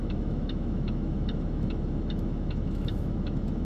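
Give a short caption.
Car's turn-signal indicator ticking steadily and evenly over the low hum of the idling engine.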